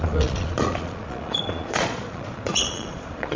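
Badminton racket hitting a shuttlecock a few times, sharp strikes about a second apart, with short sneaker squeaks on the wooden court floor.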